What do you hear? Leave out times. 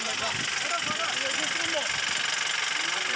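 Several people talking over one another, with a steady rushing noise underneath.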